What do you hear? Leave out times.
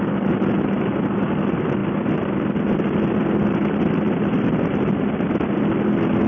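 Suzuki Boulevard M50's V-twin engine running steadily at highway cruising speed, heard from the rider's seat under a heavy rush of wind on the microphone.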